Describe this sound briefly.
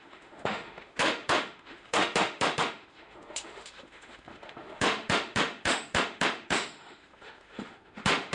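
Pistol fired in rapid strings during a practical-shooting stage: about thirty loud sharp shots, many fired in quick pairs, with short pauses between the strings.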